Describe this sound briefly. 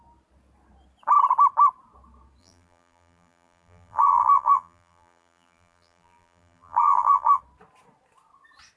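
Local-type zebra dove (perkutut) singing.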